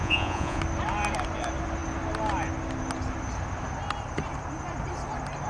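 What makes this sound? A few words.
voices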